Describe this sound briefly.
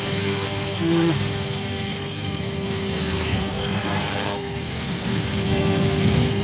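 Electric RC helicopter (Align T-Rex 450 Pro) spooling up.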